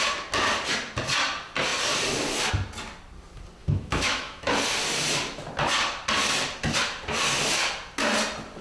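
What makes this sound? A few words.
drywall knife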